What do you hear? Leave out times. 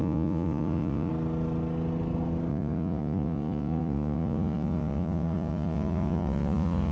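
Mercedes W124 with a straight-piped exhaust, its mufflers removed, heard from inside the cabin while driving under light throttle.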